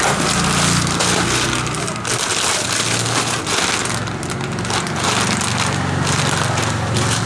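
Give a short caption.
Plastic courier mailer crinkling and crackling irregularly as it is pressed and handled.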